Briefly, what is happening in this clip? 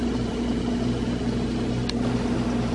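Steady low electrical hum of room tone.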